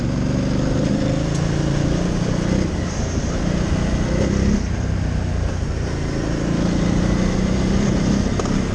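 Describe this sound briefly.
Ducati Multistrada 1200 Enduro's Testastretta L-twin engine running under way, its pitch rising and falling again and again as the throttle is opened and closed, over a steady rushing noise.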